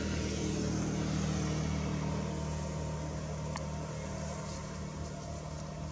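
A motor hums steadily under a constant hiss, with one sharp click a little under four seconds in.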